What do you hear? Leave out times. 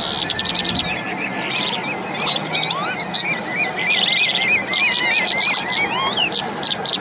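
Several wild birds calling over one another: many short high chirps, fast trills and slurred notes.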